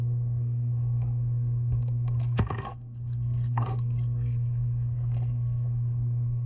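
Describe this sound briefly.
Clutch motor of a Consew 226 industrial sewing machine humming steadily as it idles.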